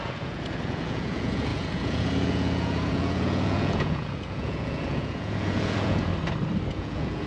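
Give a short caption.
Harley-Davidson V-twin motorcycle engines running while riding, with wind noise on the microphone; the engine note shifts a few times.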